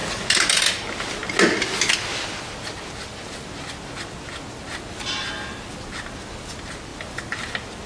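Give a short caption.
Ratchet wrench clicking and metal tool clanks as the 24 mm fill plug on a transfer case is loosened.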